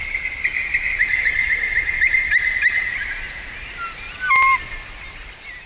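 White-tailed eagle whining from above the nest: a thin, high, drawn-out wavering call with short chirps in it, then a brief lower call with a click about four and a half seconds in.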